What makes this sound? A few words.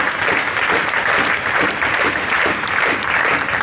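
crowd clapping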